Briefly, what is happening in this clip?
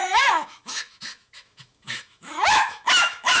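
Agitated miniature schnauzer barking and yowling in something close to dog yelling.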